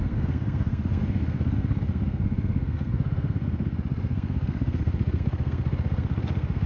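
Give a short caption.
250cc engine of a KTNS RA2 Cyclone cruiser motorcycle running under way, heard from the rider's seat.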